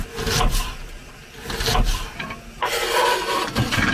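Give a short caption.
Kitchen clatter of a knife and utensils on a board and in dishes.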